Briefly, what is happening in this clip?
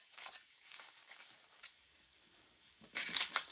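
Paper dollar bills rustling and crinkling as they are handled and sorted, softly and on and off.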